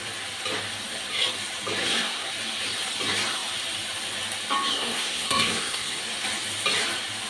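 Sambal frying in a wok over a gas flame: a steady sizzle, with a metal spatula scraping and knocking against the wok every second or so as the mixture is stirred.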